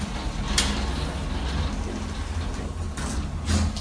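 Kone traction elevator car setting off upward: a steady low rumble of the car in motion, with a couple of faint clicks near the start.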